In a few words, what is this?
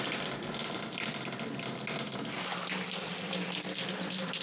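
shower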